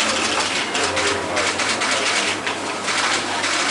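Sheets of paper rustling and shuffling in irregular short bursts as documents are handled and signed.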